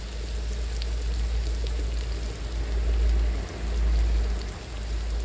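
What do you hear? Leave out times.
Tuna chunks in chili sambal frying and sizzling in a wok, with a metal spatula stirring and scraping against the pan.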